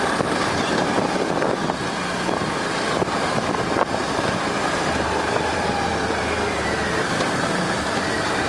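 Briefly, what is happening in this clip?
ATV engines running at a steady trail-riding pace, with a dense rushing noise from riding over a gravel dirt track. The engine pitch rises and falls slightly now and then.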